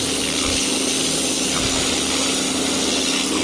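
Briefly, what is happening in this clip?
Kärcher K2 electric pressure washer running: its motor-driven pump gives a steady hum under the hiss of the water jet spraying onto a concrete block wall.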